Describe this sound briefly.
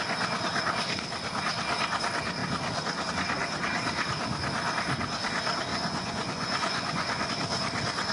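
Train running along the track, heard from on board: a steady rumble and rattle of wheels on rails with a constant thin high whine.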